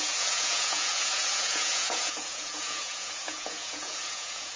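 Chopped tomato and onions sizzling in hot oil and ghee in a pressure cooker while a wooden spatula stirs them, with a few faint knocks of the spatula against the pot. The sizzle eases a little about halfway through.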